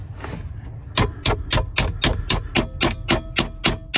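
Small hammer tapping a metal hinge rod through a pickup's center console lid. There are eleven quick, even taps, nearly four a second, starting about a second in, each with a short metallic ring.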